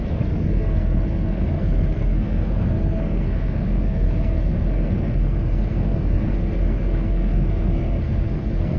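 A minibus engine and road rumble heard from inside the cabin while driving on a snow-covered road: a steady low drone with a held hum over it and no changes in pace.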